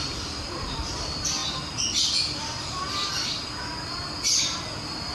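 Night-time outdoor ambience: a steady high-pitched drone with short harsh calls repeating about every two seconds.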